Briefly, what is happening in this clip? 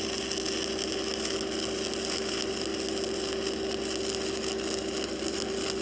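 Stick-welding arc crackling and hissing steadily as a cellulosic 6010/8010-type electrode burns downhill along a steel pipe joint, with a steady machine hum underneath.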